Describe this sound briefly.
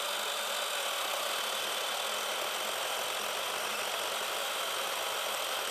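Battery-powered DeWalt DCCS620 chainsaw, fitted with an 18-inch bar and chain, cutting slowly down through a thick log. It runs as a steady electric motor whine over chain-on-wood noise.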